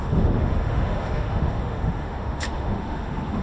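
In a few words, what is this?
background noise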